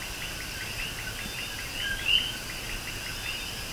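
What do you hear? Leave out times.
A steady chorus of small animal calls.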